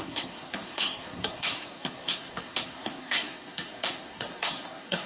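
Tennis ball being juggled on the feet: a string of sharp, light taps at an uneven pace of about two or three a second.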